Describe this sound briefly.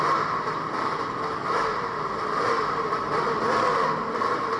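Many small scooter engines, Vespas and Lambrettas, running together at low speed as a pack rides through a ferry's enclosed vehicle deck, with the engine note wavering slightly as riders work their throttles.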